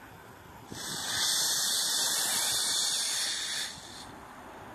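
Steam and boiler water blasting out of a small wood-fired fire-tube boiler's hand-opened blowdown valve: a loud hiss that starts about a second in and stops near four seconds. It is the boiler being blown down to clear sediment from the bottom.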